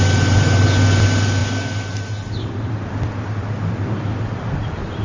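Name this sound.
capacitor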